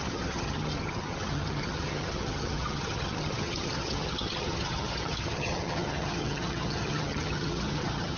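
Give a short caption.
Rice-flour papdi deep-frying in hot oil in a kadhai: a steady sizzle with scattered small pops and clicks.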